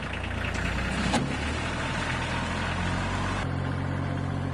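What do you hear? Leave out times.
Compact tractor engine running as it pulls a rear-mounted rotary tiller through gravel, its level rising and falling with the load, with a few sharp knocks from the stones.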